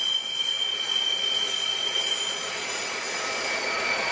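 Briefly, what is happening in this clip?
Nuclear flask train's wheels squealing as it rolls slowly around curved track.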